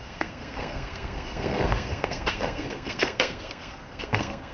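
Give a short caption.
A person shifting on a car seat and climbing out through the open driver's door: rustling.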